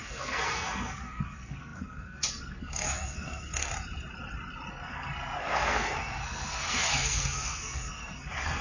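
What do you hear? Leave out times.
Road and traffic noise heard from inside a moving car in city traffic, rising and falling in swells.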